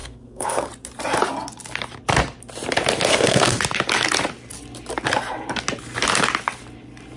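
Clear plastic bags crinkling and rustling as they are handled, in irregular bursts, with one loud crackle about two and a half seconds in.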